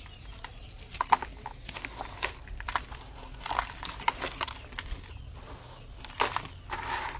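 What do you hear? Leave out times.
Hands squeezing and crumbling lumps of dry, dusty sand-cement dirt: gritty crunching with many irregular sharp crackles as the clumps break apart and fall.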